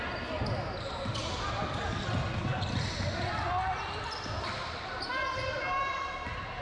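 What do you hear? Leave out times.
A basketball bouncing repeatedly on a gym floor during a game, with many short sharp knocks and voices of players and spectators throughout.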